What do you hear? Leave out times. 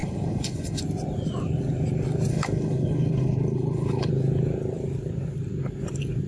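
A steady low motor-like rumble.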